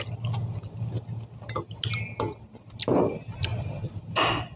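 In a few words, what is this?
fork and bowl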